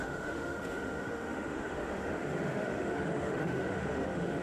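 Steady city street noise: a continuous vehicle rumble with a faint, constant high whine over it.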